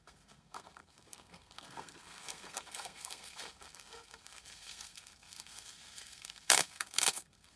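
Bubble wrap and plastic packaging rustling and crinkling as a wrapped tool is handled, with two loud, sharp crackles near the end.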